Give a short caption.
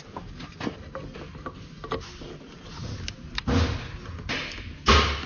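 Hand-tool work in a car engine bay: scattered clicks and knocks of pliers and coolant hoses being handled.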